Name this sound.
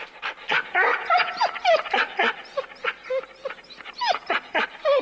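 dog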